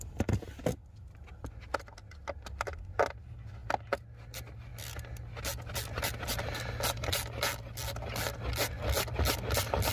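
Hand screwdriver driving a screw back into a plastic cabin air filter cover: rubbing and scraping with scattered clicks, settling about halfway in into a steady run of about four clicks a second, over a low steady hum.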